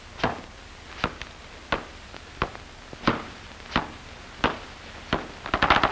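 Sharp knocks or taps on a hard surface at a steady walking pace, about one and a half a second, crowding into a quick rattle of clicks near the end.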